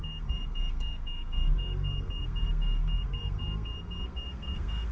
Pedestrian Crossing and Fire Engine, Malvern, UK
A quiet wet day. A fire engine suddenly passes then Belle Vue Terrace returns to normal traffic, the sound of the crossing tone and general ambient audio.
I recorded this by placing my rucksack with the recorder and mics on the footpath at the base of the crossing sign and hoped something would happen.
MixPre 6 II with 2 Sennheiser MKH 8020s.
30 September 2022, 11:46